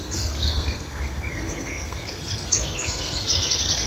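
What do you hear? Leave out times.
Several wild birds chirping and singing, their calls overlapping.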